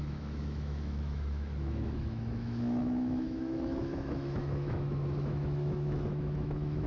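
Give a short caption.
Motorboat engine running under way.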